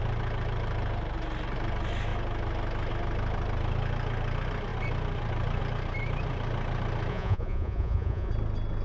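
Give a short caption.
Tractor engine running steadily under a broad hiss while the tractor drives along.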